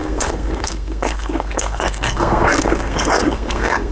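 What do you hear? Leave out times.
Close-miked chewing and biting: a person eating a spicy, saucy stew with chopsticks and taking bites of a flatbread. Many wet mouth clicks and smacks come at an irregular pace throughout.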